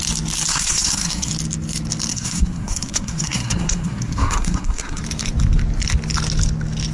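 A freshly hooked mangrove snapper being brought in and handled: scattered clicks, rustles and knocks over a steady low hum.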